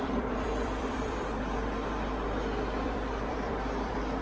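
Airbrush setup running: a compressor humming steadily with an even hiss of air, unchanged throughout.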